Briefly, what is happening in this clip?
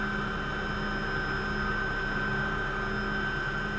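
Hughes 369HS (MD 500C) helicopter heard from inside the cockpit in low flight: the Allison 250 turboshaft's steady high whine over the broad noise of the rotor, held at an even power.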